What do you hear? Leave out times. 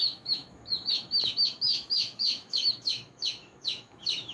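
Young chicks peeping continuously.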